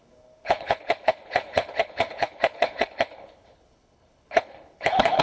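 Airsoft gun firing a rapid string of shots, about six a second for a couple of seconds. After a pause comes a single shot, then a short, faster burst near the end.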